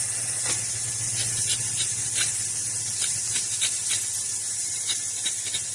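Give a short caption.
A knife working vegetables by hand, peeling and cutting: irregular small clicks and scrapes, over a steady high hiss.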